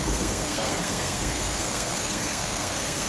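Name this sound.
rain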